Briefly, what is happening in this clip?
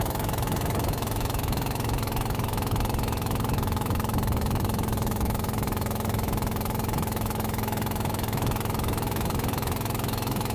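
Long-tail boat engine running steadily at cruising speed, an even low drone with the rush of water and wind over it.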